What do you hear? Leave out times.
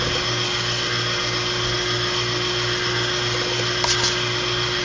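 Bottle conveyor line running.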